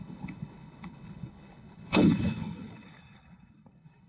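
A single hunting-rifle shot about two seconds in, a sharp crack that trails off over about a second, fired at a Himalayan ibex.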